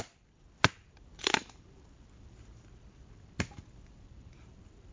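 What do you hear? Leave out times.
Gränsfors Bruks forest axe splitting wood held in one hand: six sharp, separate strikes at uneven intervals.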